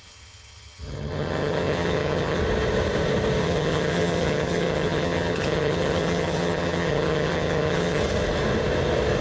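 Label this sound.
aircraft engine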